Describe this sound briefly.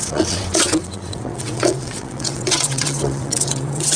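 Hand-tool work on an Audi 2.0L engine: scattered ratchet clicks, metal knocks and scrapes as the timing chain cover is worked loose and lifted off.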